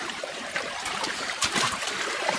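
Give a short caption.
Muddy water running and trickling through a shallow dug drain, with small splashes throughout as hands grope in the water and a bamboo basket scoops through it.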